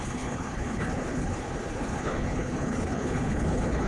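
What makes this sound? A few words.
steam locomotive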